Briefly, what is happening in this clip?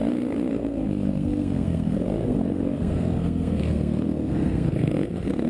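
2011 KTM 350 XC-F's single-cylinder four-stroke engine, ridden hard around a motocross track, revving up and dropping back over and over through the turns and straights, heard from the rider's helmet.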